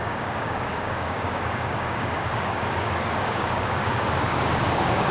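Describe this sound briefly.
EMD SW1200 switcher locomotive's two-stroke diesel engine running as the locomotive approaches, growing steadily louder.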